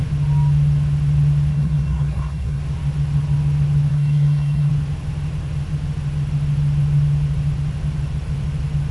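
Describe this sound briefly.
Stadler GTW diesel railcar standing with its diesel engine idling.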